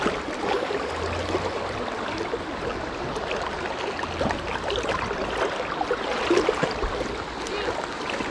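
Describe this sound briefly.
River current flowing steadily around the wading anglers, a constant even rush of water.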